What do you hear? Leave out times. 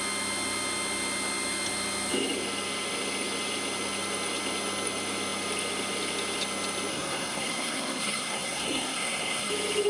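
Warco WM180 mini lathe running, its motor and drive giving a steady whine while the tool takes a turning cut along the spinning workpiece.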